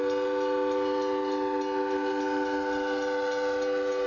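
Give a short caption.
Railroad grade-crossing bell ringing in rapid, even strokes while a passing train sounds its multi-note horn in two long blasts.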